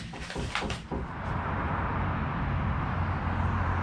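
A few soft knocks in the first second, then steady outdoor background noise with a low hum.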